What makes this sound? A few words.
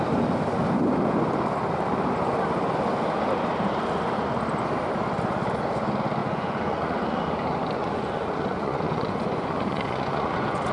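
armoured vehicle engine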